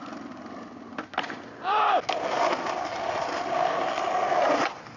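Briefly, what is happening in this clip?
Skateboard wheels rolling over concrete and asphalt, broken by sharp clacks of the board popping and landing several times.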